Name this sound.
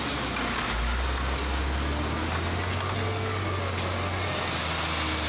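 snowplough engine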